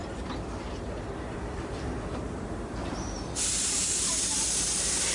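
Diesel locomotive engine idling with a steady low rumble; about three seconds in, a loud steady hiss of air starts suddenly from the brake line as the locomotive is coupled to the train.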